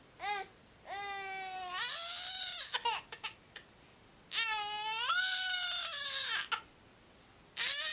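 Baby fussing and crying to be picked up: a short call, then long wailing cries with short sobbing catches between them, the last starting near the end.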